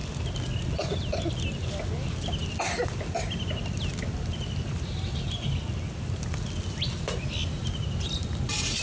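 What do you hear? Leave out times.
Small birds chirping over a low steady background rumble, with water splashing and sloshing in a metal pot and a few sharp knocks of handling now and then.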